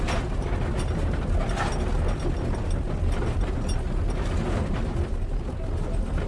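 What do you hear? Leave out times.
Cab noise of a Great Western mogul steam locomotive under way: a steady low running sound with repeated metallic clanks and rattles from the footplate.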